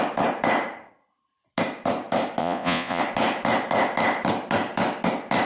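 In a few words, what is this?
hammer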